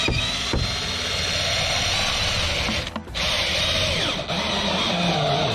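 Cordless drill boring into a wooden strip: a few short trigger bursts, then two long runs with a brief stop about three seconds in, the motor's pitch sagging under load near the end.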